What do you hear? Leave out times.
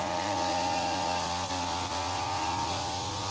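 Backpack brush cutter with a nylon string head running at high revs while cutting grass.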